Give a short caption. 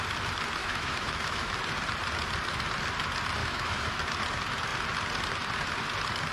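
HO-scale model train running on the layout track.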